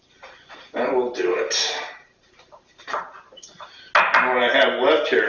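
A man's voice in two stretches of indistinct talk, with a few light knocks and clinks between them.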